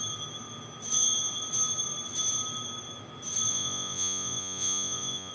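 Altar bells rung at the elevation of the chalice during the consecration, shaken in repeated bursts of several bright ringing strikes. A new burst starts about a second in and another about three and a half seconds in.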